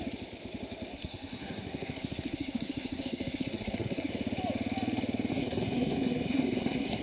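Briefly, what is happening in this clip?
Dirt bike engine running at low, steady throttle.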